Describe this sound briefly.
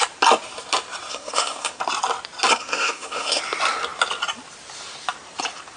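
Toy packaging being handled: irregular light clicks and taps.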